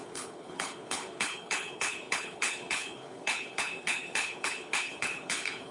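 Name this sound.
hammer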